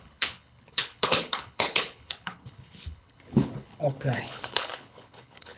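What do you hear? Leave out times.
Handling noise as someone sits back down at a desk.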